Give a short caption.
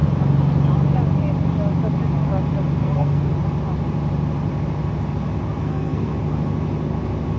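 Large truck engine idling with a steady low hum.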